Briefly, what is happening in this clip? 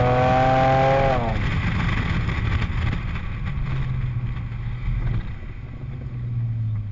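Exhaust of a 2006 Audi A6 3.2 Quattro's 3.2-litre V6 running with its mufflers removed (cats and resonators still in place), heard from beside the tailpipes through a cased action camera.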